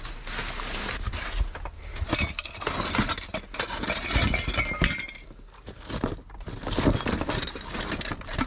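Broken frog figurines clinking and grating against each other in a box as they are rummaged through, with a quieter stretch a little past the middle.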